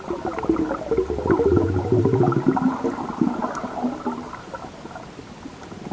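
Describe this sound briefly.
Underwater sound on a coral reef.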